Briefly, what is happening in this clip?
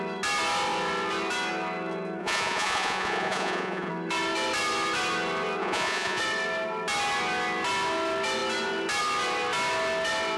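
Several church tower bells of different pitches ringing together, rung electrically from the tower's panel. A few separate strokes come first.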